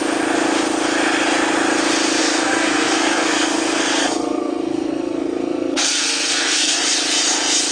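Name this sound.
airbrush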